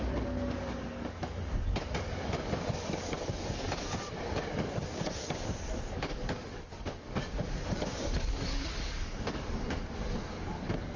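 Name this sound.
train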